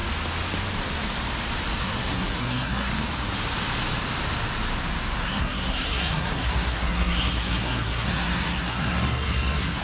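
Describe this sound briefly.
City street traffic: a steady low rumble of passing motor vehicles and engines.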